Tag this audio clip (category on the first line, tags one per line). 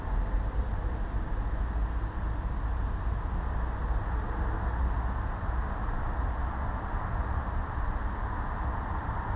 Soundscapes > Nature
meadow
raspberry-pi
soundscape
field-recording